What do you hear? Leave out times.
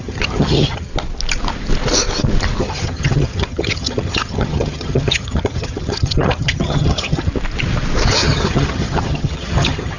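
A person chewing and biting food close to the microphone: a continuous, irregular run of crunches, clicks and wet mouth sounds.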